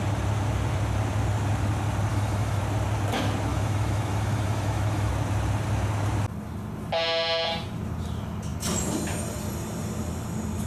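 KiHa 185 diesel railcar idling, a steady low hum with a single knock about three seconds in. The hum then drops away and a train horn gives one short blast of about half a second, followed by a lighter knock.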